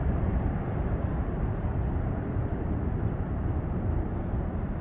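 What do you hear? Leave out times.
Boeing 747 freighter's four jet engines at climb-out after take-off: a deep, steady rumble that slowly fades as the aircraft climbs away.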